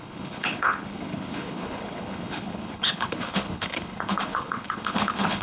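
Maine Coon kitten grooming, licking and nibbling its paw: scattered short clicks and scratchy sounds, in a few clusters with a busy run near the end.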